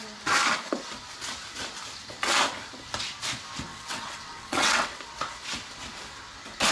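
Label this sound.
cement scraping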